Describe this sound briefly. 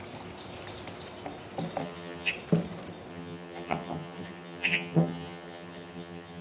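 Hand tools and small metal parts clicking, clinking and knocking against the aluminium crankcase of a Honda Dio 50cc two-stroke scooter engine during disassembly, in irregular light taps with a few sharper knocks in pairs.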